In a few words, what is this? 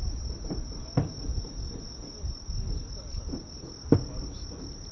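fireworks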